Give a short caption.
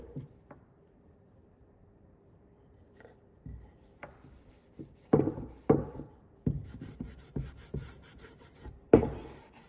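Cloth rag rubbing oil-based stain into bare wood, in soft scrubbing strokes.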